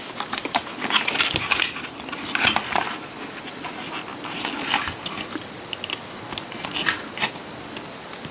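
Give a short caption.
Irregular light clicks and short scrapes of a slender metal hand tool and fingers working on a telephone handset's circuit board and plastic housing as an IC socket is set in place for soldering.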